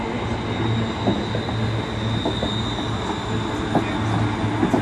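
ScotRail Class 380 Siemens Desiro electric multiple unit running slowly past along a station platform as it pulls in, with a steady low hum, a steady high whine and occasional sharp clicks from the wheels.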